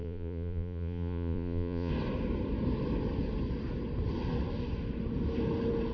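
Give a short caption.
Jet airliners landing.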